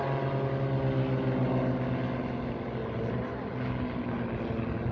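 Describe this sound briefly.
Two small propeller-driven aerobatic planes flying overhead in formation, their engines and propellers droning.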